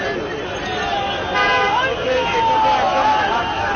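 Street crowd chatter over road traffic, with a vehicle horn tooting briefly about one and a half seconds in.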